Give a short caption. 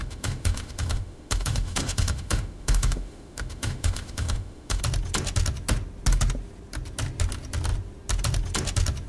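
Computer keyboard typing.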